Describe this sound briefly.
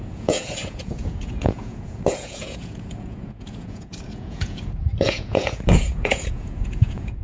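Wooden spatula scraping and knocking against a stainless steel bowl while food is lifted out onto a plate.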